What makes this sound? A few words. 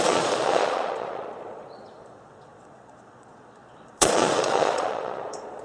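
pistol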